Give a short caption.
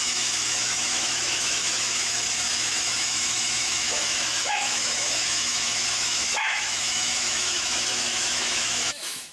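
An English bulldog puppy eating off a plate, with a few short grunts.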